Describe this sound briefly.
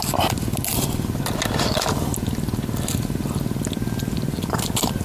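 Raw spiny lobster shell being snipped with scissors and pulled apart by hand.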